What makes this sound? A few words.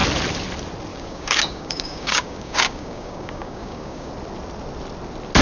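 rifle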